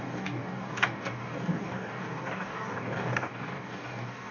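Heavy rain heard through a window: an even hiss of downpour with a few sharp ticks, slowly getting quieter.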